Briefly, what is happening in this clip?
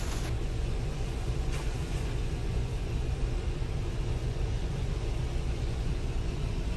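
Volvo EC350DL excavator's diesel engine idling steadily, heard as a low rumble from inside the cab.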